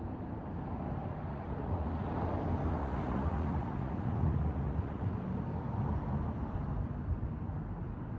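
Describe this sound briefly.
City street traffic, with one vehicle passing close by.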